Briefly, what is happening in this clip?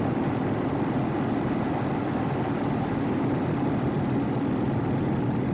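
Yak-52's nine-cylinder Vedeneyev M-14P radial engine and propeller running loud and steady.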